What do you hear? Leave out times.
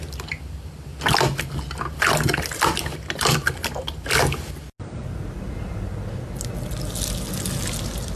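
Hand pressing and poking into glossy slime, squeezing out a long series of sharp, separate pops and clicks.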